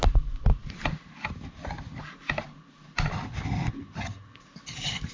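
Handling noise as a camera is moved and set in place: a loud knock at the start, then scattered clicks, taps and rubbing, with a cluster of low thumps a little over three seconds in.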